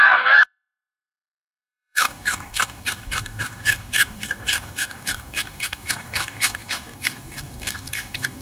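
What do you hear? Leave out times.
Animal calls in three separate stretches.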